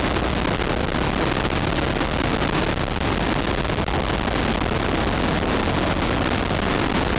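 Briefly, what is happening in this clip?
Go-kart engine running under racing load, heard loud and steady from a camera mounted on the kart, with wind on the microphone.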